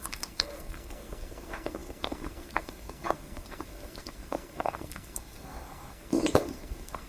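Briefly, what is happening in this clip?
Close-miked chewing and biting of food.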